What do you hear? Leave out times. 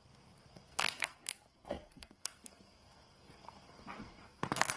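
Thin plastic water bottle crunching and crackling in a dog's jaws, in several loud separate bursts with quieter stretches between them.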